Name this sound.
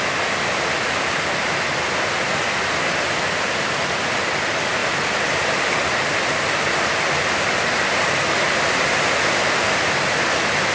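rain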